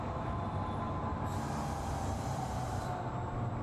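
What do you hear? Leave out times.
Tram running on street tracks, heard from inside the passenger car: a steady rumble of wheels on rails, with a whine that slowly rises and falls as it goes.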